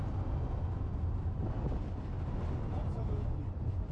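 Steady low rumble of road and wind noise while riding in an open tuk-tuk over cobblestone streets, with faint voices near the end.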